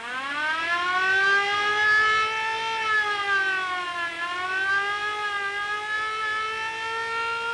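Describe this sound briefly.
Police car siren winding up in pitch.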